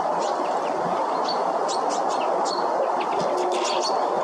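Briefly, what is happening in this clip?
Feeding flock of bramblings and chaffinches giving many short, high calls at irregular intervals, over a steady background hiss.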